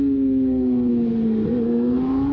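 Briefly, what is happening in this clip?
Race motorcycle engine heard from on the bike at racing speed, its pitch falling as the bike slows for the corners and rising out of them.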